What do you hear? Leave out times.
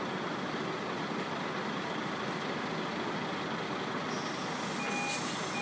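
A heavy truck's diesel engine running steadily.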